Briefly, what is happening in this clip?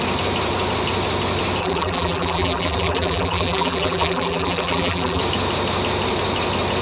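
Diesel locomotive engine idling steadily at close range, a deep, even drone with a thin steady high whine over it.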